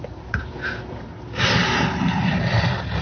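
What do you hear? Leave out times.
Cattaraugus 225 Quartermaster knife blade being stroked along a WD-40-lubricated fine-grit sharpening stone in an angle guide.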